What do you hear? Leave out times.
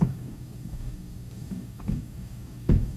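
A few scattered knocks and thumps on a stage as a performer walks across it and takes up an acoustic guitar.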